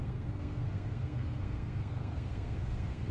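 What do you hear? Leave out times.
Steady low mechanical rumble.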